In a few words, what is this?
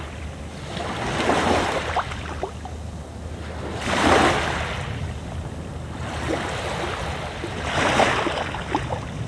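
ocean waves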